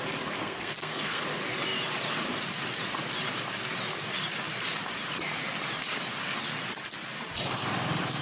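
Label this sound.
leaf rustling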